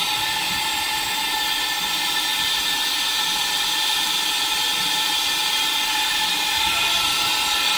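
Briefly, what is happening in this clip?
Vacuum pump of a can seam leak tester running, pulling a vacuum on a water-filled chamber with a sealed tin can held under water to check its double seam for leaks.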